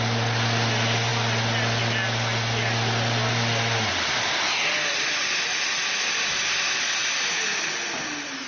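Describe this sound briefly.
Electric random orbital sander sanding a wooden board.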